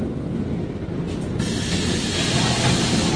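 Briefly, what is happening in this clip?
Scania city bus standing with its engine running, a steady low rumble inside the cabin.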